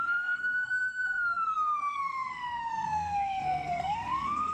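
Ambulance siren in wail mode: a single tone rising, then gliding slowly down over about three seconds, and rising again near the end.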